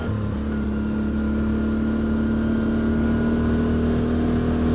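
Quad (ATV) engine running at a steady pace, a low, even hum that slowly grows louder.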